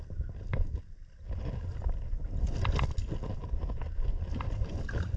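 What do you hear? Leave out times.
Wind buffeting the microphone and water sloshing against a plastic sit-on kayak's hull, with scattered sharp knocks and clicks as a Spanish mackerel is brought alongside and lifted aboard on the line.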